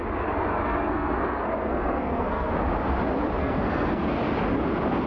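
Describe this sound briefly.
F-15J twin-engine fighter jets taking off on full afterburner, a continuous loud jet roar.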